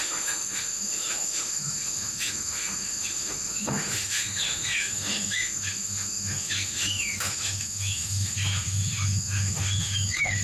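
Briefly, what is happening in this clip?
Steady, high-pitched drone of insects, with short bird chirps scattered through it and occasional light clicks and taps.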